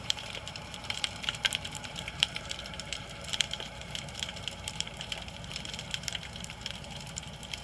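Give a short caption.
Underwater ambience: a dense, irregular crackle of sharp clicks over a steady low rumble.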